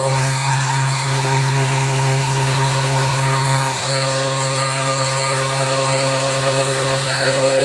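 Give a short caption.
CNC router spindle driving a 16 mm four-flute end mill through a thick block of PE500 polyethylene.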